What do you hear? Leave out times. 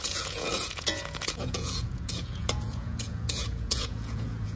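Whole spices (panch phoron, dry red chillies, bay leaf) sizzling in hot oil in a kadhai while a spatula stirs them, with many sharp pops and clicks.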